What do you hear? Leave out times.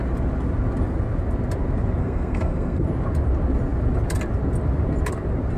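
Steady low drone of a Scania R440 truck's straight-six diesel and road noise heard inside the moving cab, with light rattles and clicks from the cab.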